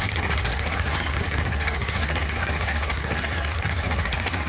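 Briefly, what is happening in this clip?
Inboard engine of a wooden motorboat running steadily under way, a constant low drone.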